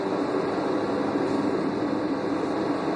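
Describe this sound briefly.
Doosan CNG engine and B400R automatic transmission of a 2001 New Flyer C40LF transit bus driving, heard from inside the passenger cabin. A steady drone carries a whine that rises and falls in pitch as the bus changes speed.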